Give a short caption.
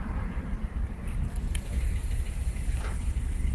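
A car passing by on the road.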